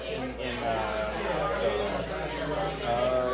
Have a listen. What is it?
Soundscapes > Indoors
people chatting in a bar in the us
accent, american, english, speak, talk, voice